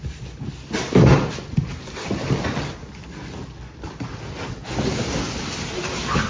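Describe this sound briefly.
Packing paper crumpling and rustling and cardboard scraping as a box is unpacked by hand.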